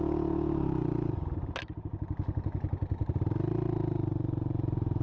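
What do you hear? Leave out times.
Honda 400EX's single-cylinder four-stroke engine running under throttle, its pitch rising and falling as the revs go up and down.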